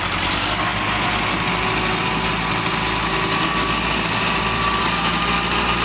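Diesel engines of a Sonalika tractor and a backhoe loader running steadily, with a faint whine that comes in about a second in and rises slightly in pitch.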